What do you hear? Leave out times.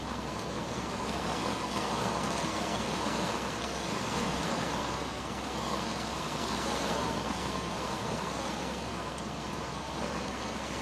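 Rain falling on the roof and windshield of a 2010 Kia Cerato, heard from inside the car's cabin.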